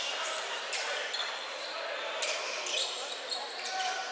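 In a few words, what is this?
basketball game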